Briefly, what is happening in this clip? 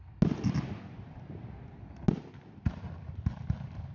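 Aerial fireworks shells bursting in a string of sharp bangs at irregular intervals.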